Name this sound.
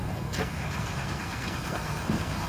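truck engine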